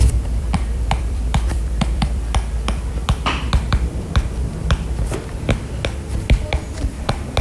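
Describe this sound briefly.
Stylus tip tapping and clicking on a tablet's glass screen while handwriting.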